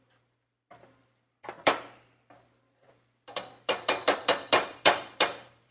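Metal potato masher pounding beans in a skillet, clacking against the pan bottom: a few separate knocks, then a quick run of about three a second through the second half.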